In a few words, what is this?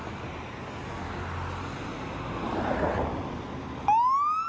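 siren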